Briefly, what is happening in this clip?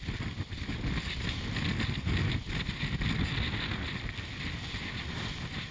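Typhoon-force wind gusting through a pedestrian underpass and buffeting the microphone.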